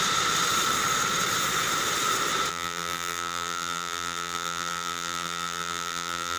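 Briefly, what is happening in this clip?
Vertical band saw running with a steady whine while blocks of wood are fed through the blade and cut.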